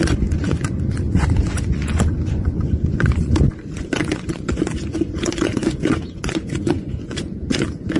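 Irregular clicks, knocks and crunches as a freshly caught fish on a line is handled over and into a plastic cooler. Wind rumbles on the microphone until about halfway through, then stops.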